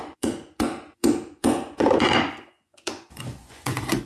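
A hammer striking a metal punch held on leather over a cutting mat: about six sharp blows, roughly two and a half a second, stopping about two and a half seconds in. Lighter knocks and rubbing follow.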